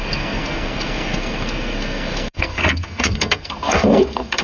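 Car running, heard from inside the cabin, a steady even noise that stops abruptly about halfway through. A quick run of sharp clicks and knocks follows, from the car door being opened.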